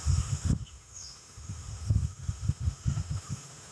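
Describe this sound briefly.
Broom sweeping dry leaves and grit across packed dirt.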